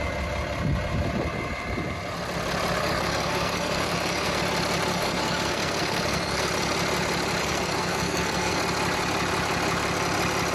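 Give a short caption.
The diesel engine of a 2008 Kenworth T300 medium-duty truck idling steadily.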